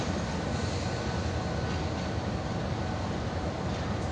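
GE U20C diesel-electric locomotive (Pakistan Railways GEU-20) running close by with a steady low rumble.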